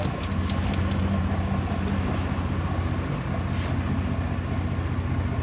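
A boat's engine running steadily at sea, a low drone under a constant hiss of wind and water.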